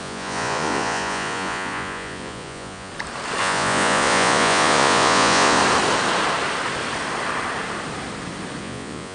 Koto island, Taiwan - In the beach
In the beach, Sound of the waves
Zoom H2n MS +XY
Taitung County, Taiwan